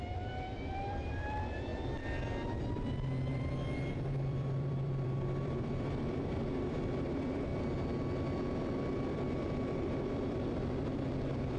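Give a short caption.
KT-1B Wong Bee's turboprop engine and propeller heard from inside the cockpit in flight, over a loud rush of air.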